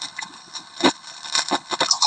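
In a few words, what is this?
mouse click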